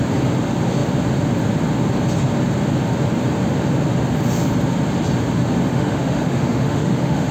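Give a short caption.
Steady low hum of room noise in a meeting hall, with no one speaking.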